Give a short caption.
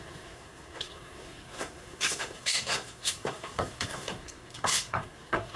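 Metal bar clamps being handled, slid and tightened onto a glued-up stack of wooden boards.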